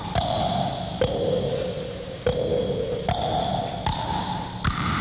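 Beatboxer's vocal percussion through a handheld microphone: six sharp mouth clicks about a second apart, each followed by a held hummed tone that shifts in pitch from one click to the next.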